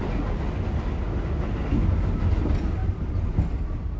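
New York City subway car on the 6 line running on above-ground track, heard from inside the car: a steady low rumble with a few clacks from the wheels over the rails.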